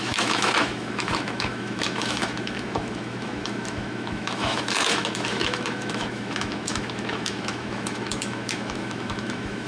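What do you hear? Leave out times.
Clear plastic zip-top bag being handled, crinkling with scattered sharp clicks and crackles as its zipper is worked.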